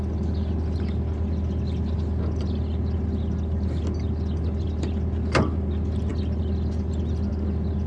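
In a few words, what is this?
motor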